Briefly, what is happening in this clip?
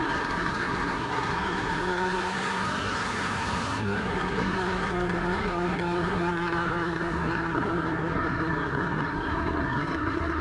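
Motorcycle engine running under way, heard from on board the bike.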